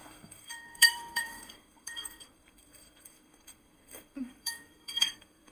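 Metal spoon clinking against a ceramic soup bowl several times while eating; the loudest clink, about half a second in, rings briefly.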